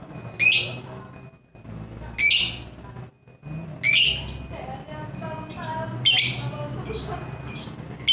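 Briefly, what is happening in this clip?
A lovebird calling.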